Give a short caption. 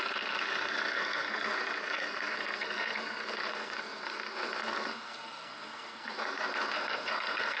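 Stepper motors of a homemade CNC machine driving its carriage along the axis, a steady buzzing whine with several fixed pitches.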